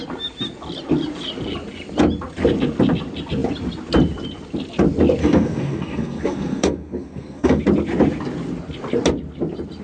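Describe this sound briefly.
Gill net being hauled by hand into a metal boat: a steady run of irregular knocks, clatters and rubbing as the net, its line and floats come over the side and drag against the hull.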